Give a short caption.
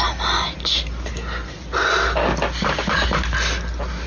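A person biting and chewing pickles, with crunching and wet mouth noises coming in irregular clusters.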